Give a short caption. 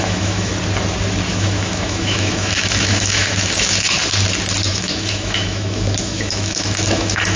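A batter-coated piece of chapati shallow-frying in oil on a flat tawa, sizzling.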